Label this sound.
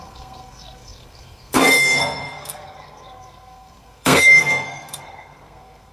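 revolver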